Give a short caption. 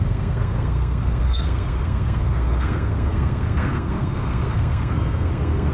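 Motorcycle and scooter engines running at close range as two-wheelers move off together: a loud, steady low rumble with traffic noise over it.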